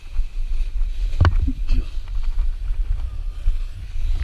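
Wind buffeting a GoPro HERO4 microphone in paraglider flight: a loud, gusting low rumble, with a sharp knock about one and a half seconds in and another near the end.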